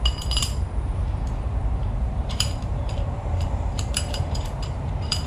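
Short metallic clinks and clicks of a steel adapter bit being pushed into an air hammer's chuck and turned in it, a few about half a second to half a second in and a cluster near the end, over a steady low rumble.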